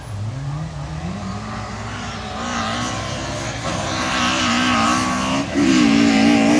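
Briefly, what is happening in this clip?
Ford Sierra RS500 Cosworth rally car's turbocharged 2.0-litre four-cylinder engine revving hard, its pitch climbing and dropping again and again through gear changes and lifts.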